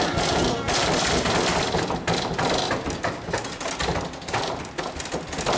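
Irregular thuds and bangs against a closed pair of wooden push-bar double doors.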